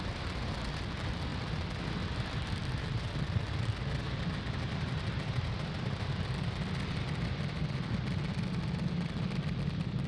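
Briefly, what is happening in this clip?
Falcon 9 rocket's nine Merlin 1D first-stage engines firing during ascent: a steady rumble with a dense hiss that holds an even level throughout.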